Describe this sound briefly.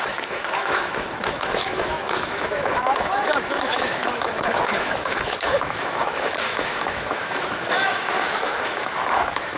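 Ice hockey play on the ice.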